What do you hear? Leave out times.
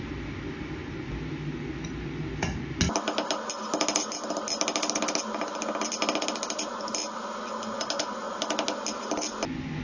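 Hand hammer striking red-hot steel bar stock on an anvil: three runs of quick repeated blows separated by short pauses.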